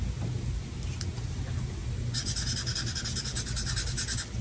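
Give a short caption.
Alcohol blend marker scribbling on paper.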